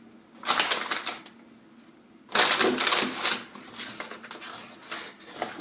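Plastic bags of Lego bricks crinkling, with the loose bricks inside clicking and rattling as they are handled, and the paper instruction booklet rustling as its pages are flipped. The sound comes in several bursts, the loudest about two and a half seconds in.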